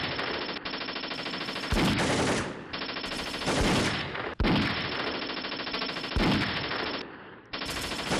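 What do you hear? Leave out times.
Gunfire in a long exchange: repeated bursts of automatic fire.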